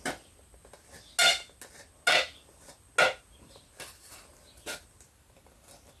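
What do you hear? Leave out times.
Tin can being cut and pierced by hand with a blade.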